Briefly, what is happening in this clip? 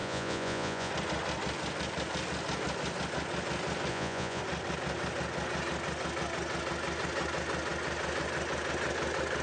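Diesel engine of a Greaves road roller running steadily, with a fast, even throb.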